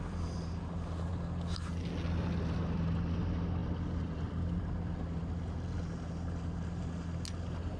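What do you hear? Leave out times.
A boat's motor running steadily at trolling speed as a low, even hum, with water rushing along the hull.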